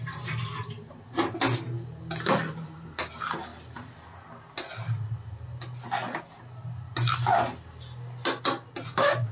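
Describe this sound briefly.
Metal spatula scraping and knocking against an aluminium pressure cooker while stirring rice, in irregular strokes over a low hum.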